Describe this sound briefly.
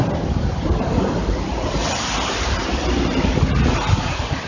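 Wind buffeting the microphone in uneven gusts, a low rumbling noise that swells and drops.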